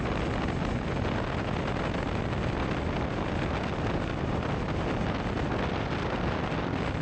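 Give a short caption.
Motorcycle pulling away and riding along: engine, road and wind noise rushing over the rider-mounted microphone.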